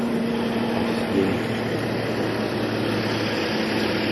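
An engine idling steadily, a constant low hum with a light knock about one and a half seconds in.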